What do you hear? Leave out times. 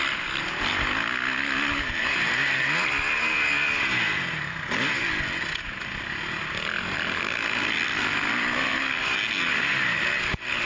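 Suzuki dirt bike engine ridden hard, close to an onboard camera, its pitch rising and falling over and over as the rider opens and closes the throttle through the track.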